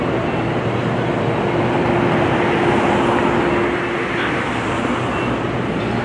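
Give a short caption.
Steady city street traffic noise.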